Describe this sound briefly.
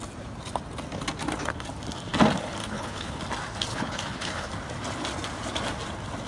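Plastic ice-fishing sled towed across lake ice, its hull scraping and crunching over the surface with scattered sharp scrapes and knocks.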